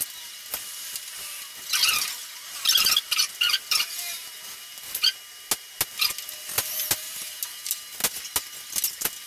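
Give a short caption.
Hand handling of a DJI Phantom 4's plastic shell and frame parts during repair: irregular clicks, taps and scraping of plastic.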